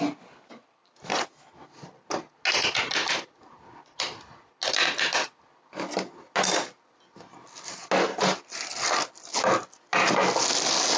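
Irregular clicks and clatter of small hard plastic parts being handled as AAA batteries are taken out of a battery charger. About ten seconds in, a longer stretch of plastic bag crinkling starts as the lamp is lifted out of its wrapping.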